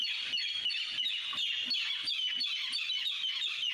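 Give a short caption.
Recorded barred rail call used as a trapping lure.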